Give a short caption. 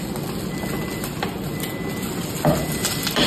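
Potato-and-egg tortilla sizzling in a nonstick frying pan.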